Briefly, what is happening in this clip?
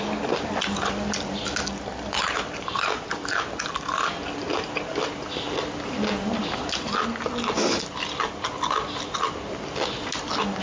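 A person chewing and crunching food into a clip-on microphone, with dense, irregular crisp crunches and mouth clicks throughout. A faint steady hum sits underneath.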